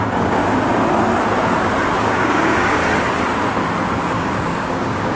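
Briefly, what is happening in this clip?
Road traffic on a busy street.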